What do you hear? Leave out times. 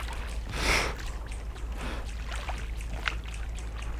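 Oars working the water beside a small rowed skiff.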